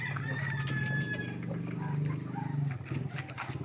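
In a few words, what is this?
animal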